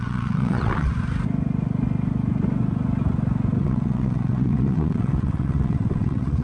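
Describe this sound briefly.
Small motorbike engine running at a steady riding speed, heard from the pillion seat as a low, fast-pulsing drone.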